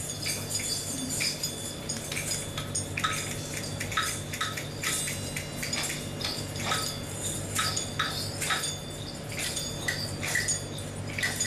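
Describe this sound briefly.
A group playing small hand percussion at once.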